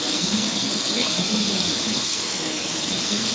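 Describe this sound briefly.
Hot cooking oil sizzling steadily in a wok as the fried galunggong is lifted out.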